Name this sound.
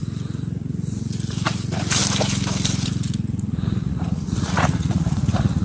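engine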